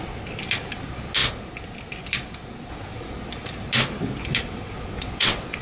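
Small lighter clicking about seven times at uneven intervals, the loudest clicks at the start and three more spread through, as it is struck again and again to heat shrink tubing.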